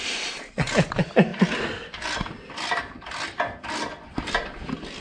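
Hand socket ratchet being worked on an exhaust clamp bolt: a run of short clicking strokes, about two a second, as the bolt is loosened.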